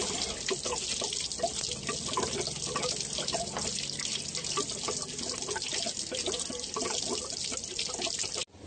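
Radiator water gushing from a disconnected radiator hose and splashing onto the wet ground under the vehicle, a steady rush with scattered drips and splatters. It stops abruptly near the end.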